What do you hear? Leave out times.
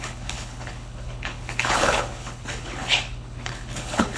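Cardboard parts boxes and paper packaging handled and opened by hand: irregular rustling, crinkling and tearing with small knocks, over a steady low hum.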